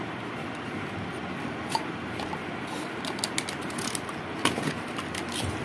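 Small clicks and taps of yellow plastic bit sleeves and a steel masonry drill bit being handled, several of them in the second half, over a steady background hiss.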